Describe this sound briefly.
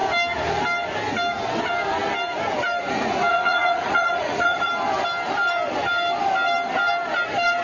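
A horn held on one steady note through the whole stretch, over the din of a crowd of people.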